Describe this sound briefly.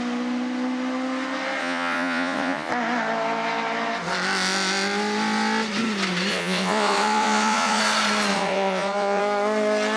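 Honda Civic race cars' 16-valve VTEC four-cylinder engines revving hard up through the gears, each run a climbing pitch that drops sharply at every upshift, as the cars pass one after another.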